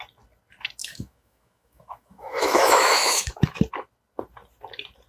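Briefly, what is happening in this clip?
A person eating tteokbokki: wet chewing of chewy rice cakes and soft vegetables, with many small mouth clicks and smacks.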